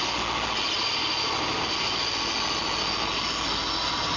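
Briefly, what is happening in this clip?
Ford Ranger's 2.3 Duratec inline-four engine idling steadily while burning off a Seafoam treatment, with white exhaust smoke.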